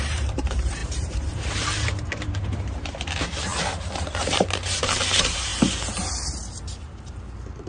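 Cardboard box and styrofoam packing rubbing and scraping as a boxed portable television is handled and slid out, with scattered light knocks; it quietens near the end.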